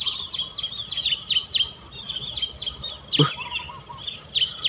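Small birds chirping: many short, high calls that slide downward, several a second. One sharp click about three and a half seconds in.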